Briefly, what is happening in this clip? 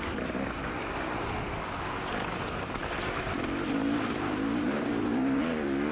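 Beta 300 two-stroke enduro motorcycle engine under hard riding, revving up and falling back again and again as the throttle is opened and shut.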